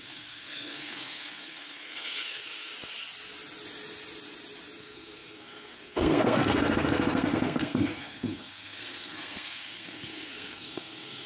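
Two-stage air compressor run by hand-pressing the contactor of its magnetic starter: a steady hiss of air that slowly fades, then, about six seconds in, the electric motor and pump start suddenly and run for about two seconds with rapid pulses before stopping, and the hiss returns.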